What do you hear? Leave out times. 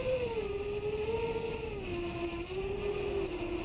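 Electric motors and propellers of a small drone whining, heard from on board, the pitch rising and falling with the throttle.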